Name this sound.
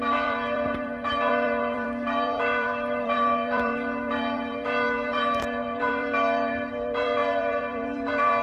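church bells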